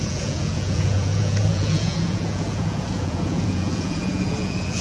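A steady low motor rumble with a hum that holds one pitch, and a faint thin high tone near the end.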